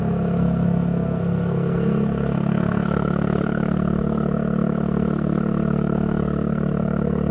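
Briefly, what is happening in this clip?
Yamaha SR400's single-cylinder four-stroke engine running at a steady cruise, its exhaust note coming through a Goods tapered-cone slip-on muffler. The engine pitch holds steady.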